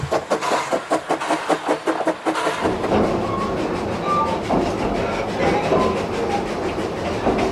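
Narrow-gauge steam locomotive exhaust chuffing evenly, about five beats a second, as it hauls the train. About two and a half seconds in this gives way to the steady rumble and clatter of a carriage running on the rails.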